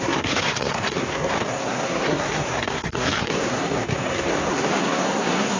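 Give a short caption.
Wind buffeting a phone's microphone: a loud, steady rushing noise, with a few brief bumps.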